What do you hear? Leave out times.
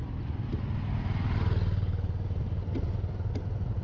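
A motorcycle passing by.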